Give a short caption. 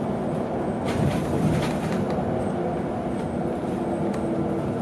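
Cabin noise inside a BYD electric bus under way.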